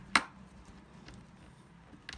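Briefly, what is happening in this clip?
Handling noise as a leather briefcase is wiped with a cloth: soft rubbing with a few sharp knocks.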